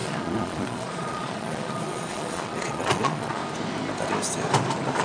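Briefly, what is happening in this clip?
Meeting-room ambience.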